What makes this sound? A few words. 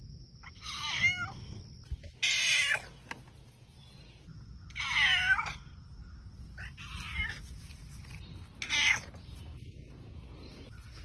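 cat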